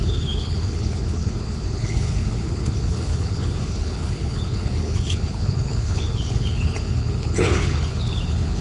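Forest background: a steady low rumble with scattered brief high chirps, and one sharp crackle about seven and a half seconds in.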